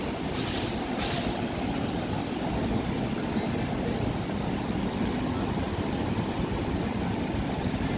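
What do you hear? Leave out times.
Shallow stream water rushing steadily over stones and low steps, growing gradually louder.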